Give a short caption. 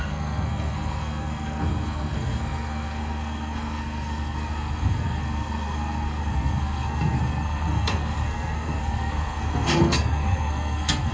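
LiuGong 50-ton crawler excavator's diesel engine running steadily.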